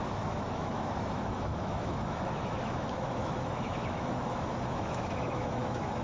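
Steady rumble of road traffic and vehicle engines, with a faint steady hum running through it.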